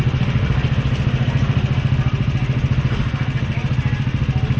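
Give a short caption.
Engine idling close by, a steady low throbbing hum with a fast, even pulse.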